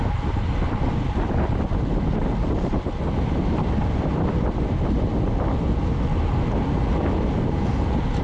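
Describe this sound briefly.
Steady wind rush over the microphone from a bicycle moving at racing speed, with continuous rolling noise underneath and a faint constant tone.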